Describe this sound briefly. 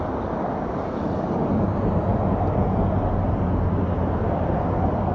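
Steady rumble of highway traffic.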